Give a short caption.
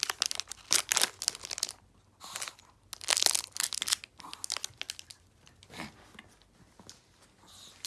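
A Maltese dog crunching and chewing a dog chew.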